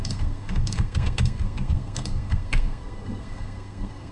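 Computer keyboard keys and mouse buttons clicking in quick, irregular strokes, thinning out for a second or so near the end, over a steady low hum.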